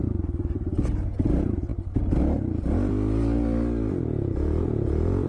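Kawasaki KLX110L pit bike's small single-cylinder four-stroke engine running hard while riding on snow, its revs climbing to a peak and dropping back about three seconds in, with rattling clatter from the bike.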